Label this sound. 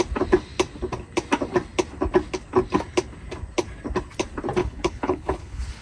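fluid pump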